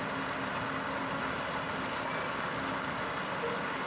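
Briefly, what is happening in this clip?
Tractor engine running steadily as it pulls a working trailed potato harvester, with the steady mechanical rumble of the harvester mixed in.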